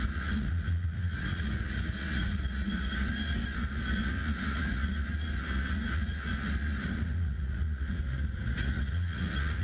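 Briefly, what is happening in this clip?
1992 Polaris Indy Lite 340 snowmobile's two-stroke engine running under way, its pitch rising and falling repeatedly with the throttle.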